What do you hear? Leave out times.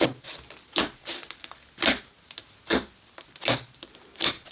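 Thick pink slime being squished and pressed by hand, making sharp crackling pops and sticky tearing sounds.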